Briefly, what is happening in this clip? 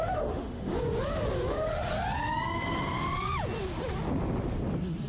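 GEPRC Mark5 FPV quadcopter's brushless motors whining, the pitch swinging with the throttle.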